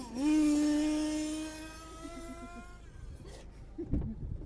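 A loud, drawn-out vocal cry that wavers in pitch at first, then holds and slowly rises before fading out about three seconds in. A few dull thumps follow about four seconds in.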